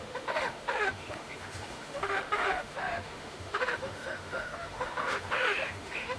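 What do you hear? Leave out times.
Young pearl-grey Italian chickens clucking and chattering in many short, overlapping calls as they settle on their roost for the night.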